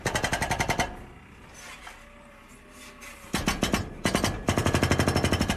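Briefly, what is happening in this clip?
JCB hydraulic breaker on a backhoe loader hammering a concrete bridge deck in bursts of rapid blows.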